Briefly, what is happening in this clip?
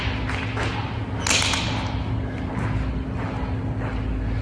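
Trainer footsteps on a rubber gym floor.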